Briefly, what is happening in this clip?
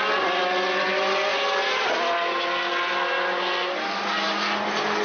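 Several single-seater racing car engines at high revs, overlapping as the cars pass. Each engine note climbs steadily through a gear and drops sharply at the upshift, over and over.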